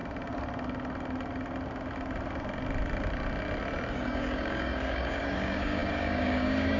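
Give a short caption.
Small brushless motor spinning a cut-down APC 8x4 propeller, whirring with a pitch that climbs slowly and grows louder as the throttle is raised with a servo tester, the motor running on solar-panel power. A thin steady high whine sounds alongside.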